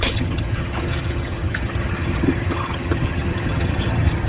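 A person quietly chewing a mouthful of sprinkle-topped doughnut, with faint wet mouth clicks and one sharper click just after the start.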